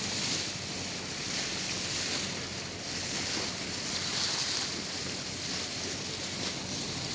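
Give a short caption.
Water rushing along the hull of a pole-and-line fishing boat under way, with wind buffeting the microphone and a low, steady engine hum underneath.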